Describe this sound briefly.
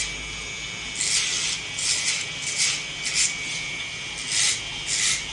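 Hair being cut close to the head.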